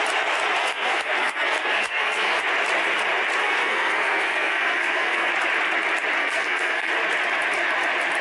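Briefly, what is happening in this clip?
Stadium crowd of tens of thousands cheering and applauding just after a shouted 'Madrid!' chant.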